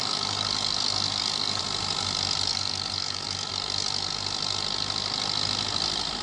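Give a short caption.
Belarus 510 tractor's diesel engine running steadily under load, powering a threshing machine whose drum and blower add a dense, even hiss over the engine.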